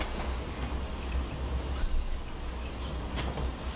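A steady low hum of room noise picked up by the microphone, with a few faint light knocks and no speech.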